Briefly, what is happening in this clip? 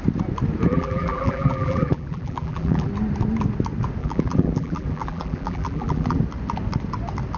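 Horses' hooves clip-clopping at a walk on a wet asphalt road as riders pass, mixed with the hooves of a herd of cattle. A few drawn-out animal calls rise over the hoofbeats.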